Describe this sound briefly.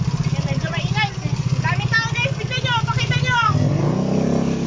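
A vehicle engine idling steadily.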